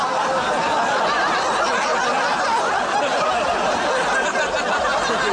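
A large crowd laughing together, many voices overlapping in a loud, unbroken din of giggles and guffaws during a group laughter exercise.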